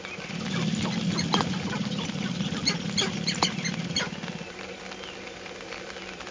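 Male sharp-tailed grouse dancing on a lek: a rapid, pattering rattle of stamping feet and shaking tail feathers runs for about four seconds, starting about half a second in, with sharp clicks near the middle.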